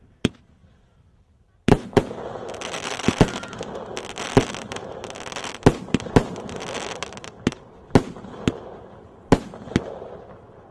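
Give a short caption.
Jorge 'Black Cat' 25-shot 30 mm firework cake firing.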